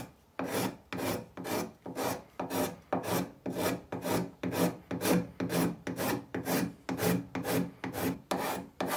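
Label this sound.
file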